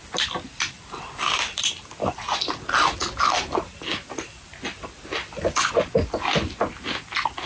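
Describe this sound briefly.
A person chewing a mouthful of rice and cooked leafy greens, with soft, irregular smacking and crunching mouth sounds.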